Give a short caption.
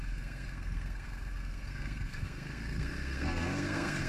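An enduro dirt bike's engine heard from on the bike, running along a rough trail with several brief swells of throttle, with clattering and scraping from the bike over the ground.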